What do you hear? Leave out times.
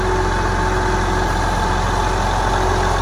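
Case IH 9370 tractor's diesel engine idling steadily, a low, even rumble with a steady hum above it that holds unchanged throughout.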